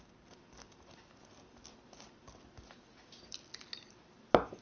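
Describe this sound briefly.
Small food processor blitzing basil, cashews, garlic and olive oil into pesto.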